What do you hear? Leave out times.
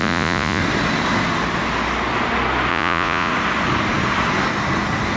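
Street traffic noise with a Tatra KT4D articulated tram running past on its rails, along with passing cars.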